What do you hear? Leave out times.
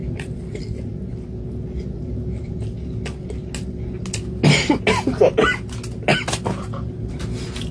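A man chewing food with faint, scattered mouth clicks.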